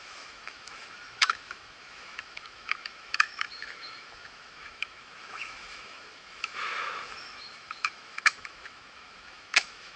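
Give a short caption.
Scattered sharp clicks and small cracks, about seven of them, over a faint outdoor background.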